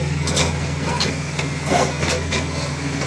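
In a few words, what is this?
excavator engine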